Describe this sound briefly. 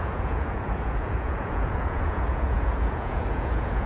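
Steady outdoor ambient noise: a continuous low rumble with no distinct events.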